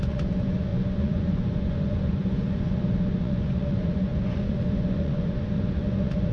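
Inside the cabin of an Embraer ERJ-175 taxiing at low speed, its GE CF34-8E turbofans at idle make a steady low hum. Two held tones run through it, a strong low one and a fainter higher one, over a haze of air noise.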